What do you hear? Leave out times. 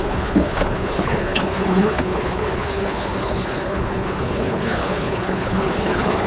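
Honey bees buzzing at a hive entrance: a steady hum of many wings whose pitch wavers up and down, with brief louder buzzes now and then as single bees fly close past.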